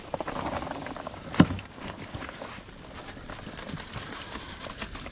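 Wet whitebait net being shaken out over a plastic crate: water dripping and splashing and the mesh rustling as the catch falls in. A sharp knock a little over one and a half seconds in.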